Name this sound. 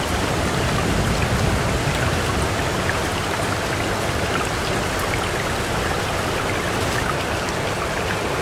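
rain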